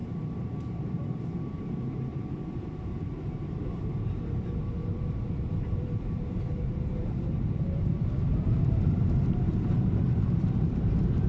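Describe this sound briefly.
Boeing 777-300ER's GE90-115B turbofans heard from inside the cabin: a steady hum with a faint whine.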